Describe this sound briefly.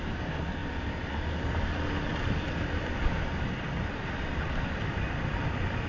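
Honda motor scooter running as it rides through traffic, with a steady rush of wind and road noise over the microphone and a few brief knocks.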